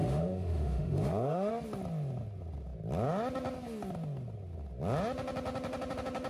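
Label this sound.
motorcycle engine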